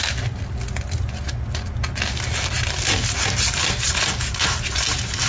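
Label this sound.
knife cutting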